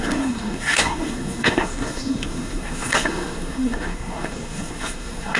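Fingers working pieces of fish into a wet spice paste on a plate: faint, scattered sharp clicks and taps, about six of them at uneven intervals.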